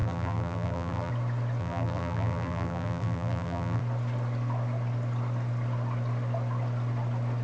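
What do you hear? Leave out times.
Aquarium water bubbling and trickling over a steady low hum from the tank's equipment.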